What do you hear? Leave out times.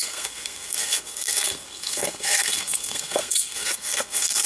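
A hatchet chopping into a standing log.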